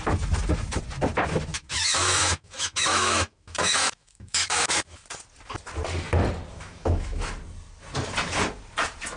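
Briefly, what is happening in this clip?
Woodworking sounds in short, abruptly cut snatches: sharp knocks and clunks of timber being handled and fixed, and brief bursts of hiss-like noise.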